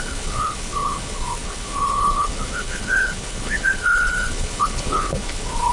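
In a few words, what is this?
whistling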